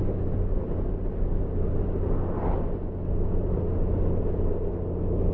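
Steady wind and road rush of a 2019 Honda Gold Wing Tour DCT at cruising speed, with the low, even hum of its flat-six engine underneath.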